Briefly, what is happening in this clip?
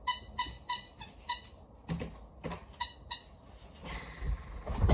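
A dog's squeaky toy squeaking in quick runs of two to five squeaks.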